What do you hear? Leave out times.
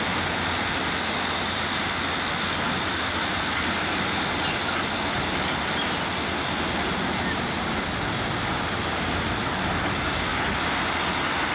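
Heavy construction machinery running steadily: a continuous, even engine noise with no breaks or impacts.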